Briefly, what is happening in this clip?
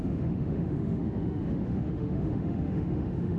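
Steady cabin noise heard from a window seat of an Airbus A321 in descent: the engines and the airflow over the fuselage blend into an even, deep rumble, loudest at low pitch.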